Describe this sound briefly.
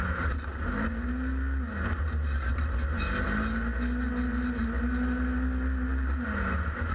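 Twin-cylinder engine of a 2015 Polaris RZR XP 1000 side-by-side being driven hard on a dirt track. The revs climb, hold steady.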